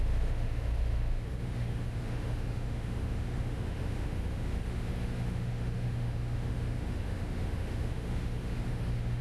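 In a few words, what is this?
aircraft engine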